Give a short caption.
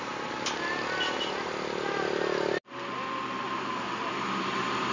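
Heavy hydraulic excavator diesel engines running under load.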